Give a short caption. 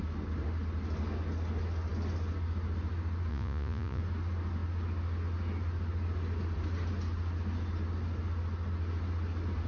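Volvo Super Olympian double-decker bus under way, heard from inside the lower deck: its Volvo D10A-285 six-cylinder diesel and ZF 5HP590 automatic gearbox give a steady low drone with road noise.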